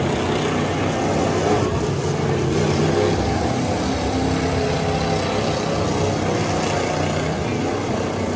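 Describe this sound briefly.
Several demolition derby trucks' engines running loudly together as the trucks drive around the arena, a steady mechanical drone.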